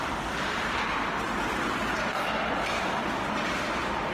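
Ice hockey game in a rink: a steady wash of play and crowd noise, with two sharp knocks, one about two seconds in and a louder one near the end.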